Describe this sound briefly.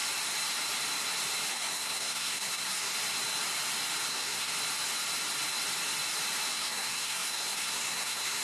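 Fighter jet engines running at ground idle: a steady loud hiss with high whining tones. The whine shifts abruptly a few times.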